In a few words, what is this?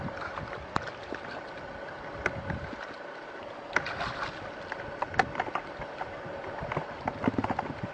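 dog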